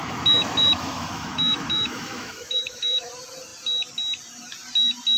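Drone remote controller beeping during the DJI Mini 4 Pro's automatic return-to-home landing: short high double beeps about once a second. An even hiss underneath drops away about halfway through.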